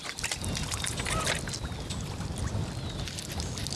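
Wind rumbling on the microphone over water lapping against a boat hull, with small scattered clicks and splashes.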